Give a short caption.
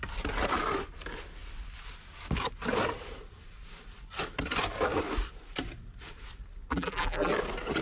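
Shovels scraping through wet cement mortar and scooping it into a metal wheelbarrow: repeated, irregular rasping strokes with occasional knocks.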